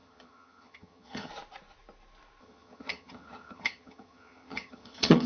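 Handling noises of a mini hot glue gun worked along the seam of a cardboard box: scattered light clicks and rubbing against the cardboard, with a louder knock or two near the end.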